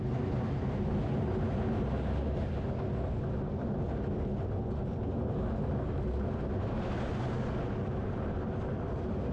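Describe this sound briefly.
Schwarzkopf Wildcat roller coaster car running along its steel track, a steady rumble of wheels on rails heard from the front seat.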